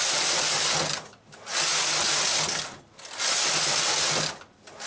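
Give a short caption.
Carriage of a KH260 bulky knitting machine with KR260 ribber being pushed back and forth across the double needle beds, knitting rows.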